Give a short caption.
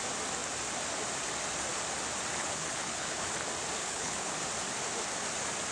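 A tiered ornamental fountain runs steadily: water sheets off its upper bowl and spouts from sculpted figures, splashing into the basin below in a continuous rush.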